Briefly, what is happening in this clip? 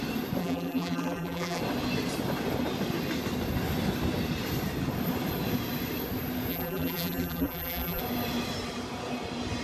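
Florida East Coast Railway freight train's autorack and intermodal cars rolling past close by: a steady rumble and clatter of steel wheels on the rails.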